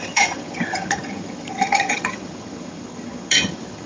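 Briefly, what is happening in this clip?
Glass and ceramic tableware clinking and knocking on a table.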